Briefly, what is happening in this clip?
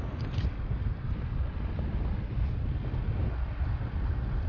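Wind rumbling on the microphone of a camera on a moving bicycle.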